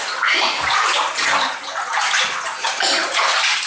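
Bathtub water splashing and sloshing as a child lies down and moves around in it, in irregular splashes with the loudest about two and a half seconds in.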